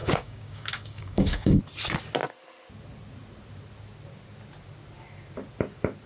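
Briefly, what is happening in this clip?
A smartphone's boxed accessories and packaging handled up close: scattered clicks, taps and short rustles of plastic and cardboard.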